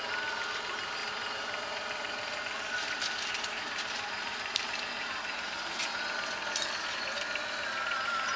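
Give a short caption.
Engine of a slow-moving self-propelled field carrier running steadily, with a few sharp light clicks over it.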